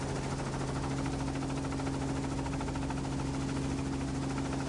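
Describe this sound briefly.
Helicopter engine and rotor running steadily, heard from inside the cabin: a constant deep hum with a rapid, even beat of the rotor blades.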